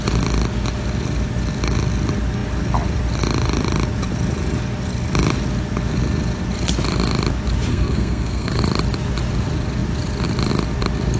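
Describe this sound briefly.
Domestic cat purring steadily, a low continuous rumble, close up while being petted.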